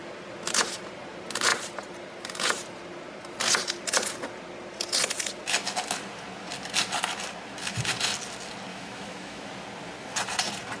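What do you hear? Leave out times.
Kitchen knife cutting through onion and lettuce on a plastic cutting board: irregular runs of crisp cuts, each stroke tapping the board.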